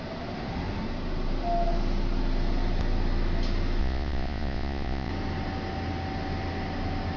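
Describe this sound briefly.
Inside a Kobe Kaigan Line linear-motor subway car as it pulls out and picks up speed.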